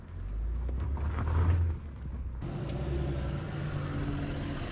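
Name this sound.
pickup truck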